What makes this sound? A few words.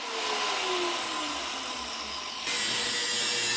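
angle grinder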